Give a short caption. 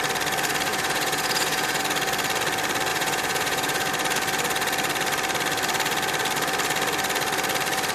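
Film projector running steadily, a constant mechanical whirr with a thin steady tone, heard as the silent Super 8 film plays.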